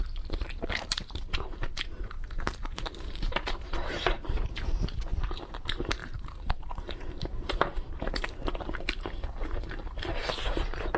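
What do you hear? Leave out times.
A person chewing and biting glazed pork rib meat close to a clip-on microphone, with many quick, irregular mouth clicks.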